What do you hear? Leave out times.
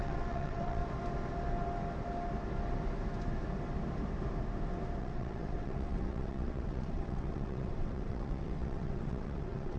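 Steady drone inside a semi-trailer truck's cab at motorway speed: diesel engine and tyre-on-road noise.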